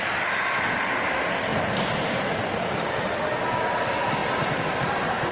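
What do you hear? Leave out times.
Din of a basketball game in a large, echoing sports hall: a ball bouncing, short high sneaker squeaks on the hardwood court and players' voices.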